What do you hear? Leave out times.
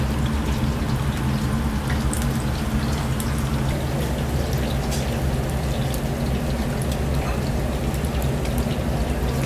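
Sakura shrimp kakiage deep-frying in a vat of hot oil: a steady sizzle and bubbling over a steady low hum, with a few sharp clicks of metal utensils against the ring molds.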